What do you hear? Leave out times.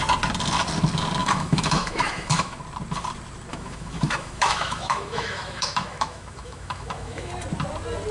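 Irregular clicks, rustles and scrapes from hands and pliers working stiff 12-gauge wire into a plastic electrical box and fitting the box into a drywall cutout.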